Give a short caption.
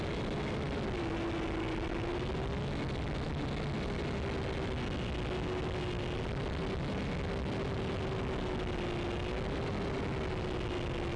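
Syma X5C-1 quadcopter's motors and propellers, heard through the drone's own onboard camera: a loud, steady buzz whose pitch wavers slightly up and down.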